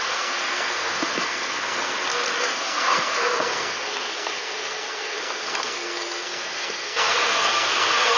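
Construction machine's engine running steadily, with a few light knocks, getting louder about seven seconds in.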